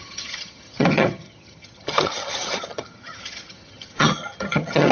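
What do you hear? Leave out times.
Metal mounting brackets and hardware clinking and clattering as they are lifted out of a packing box and set down on a table.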